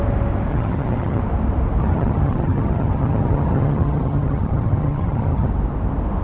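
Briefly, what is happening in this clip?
City street traffic noise: cars passing, with a steady low rumble of road noise.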